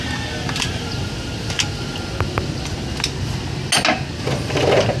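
Sharp, irregular clicks and taps of a screwdriver against a hard plastic distributor cap as the cap is handled, about half a dozen in all with the loudest pair about four seconds in, then a brief scuffing rustle near the end.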